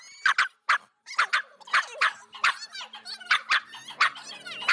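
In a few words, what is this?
dog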